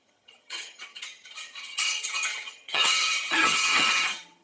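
Metal objects clattering and rattling: scattered clinks build into loud shaking about two seconds in, pause briefly, then a dense continuous rattle that stops shortly before the end. This is a noise-startle stimulus in a puppy temperament test.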